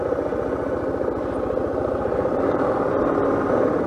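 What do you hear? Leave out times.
Suzuki DR650's single-cylinder four-stroke engine running steadily at low speed as the bike rolls along a dirt track, with no revving or change in pitch.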